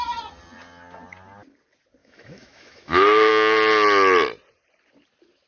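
Cattle mooing: a quieter call at the start, then a much louder, longer moo lasting about a second and a half from about two and a half seconds in.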